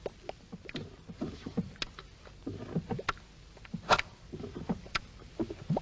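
Bubbling mud pot: irregular plops and gurgles as gas bursts through hot, thick mud, a few a second, with sharp pops among them, loudest about three and a half seconds in.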